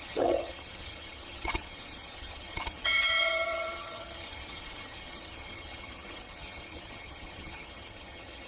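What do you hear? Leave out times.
Chola puri dough deep-frying in hot oil in a kadai.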